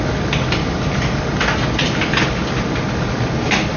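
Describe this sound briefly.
Computer keyboard keys clicking in scattered, irregular keystrokes as code is typed, over a steady low hum.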